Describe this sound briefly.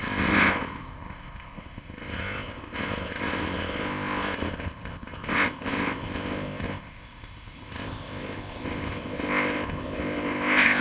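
Dirt bike engine revving, its pitch rising and falling as the throttle opens and closes. Loud rough bursts of noise break in now and then.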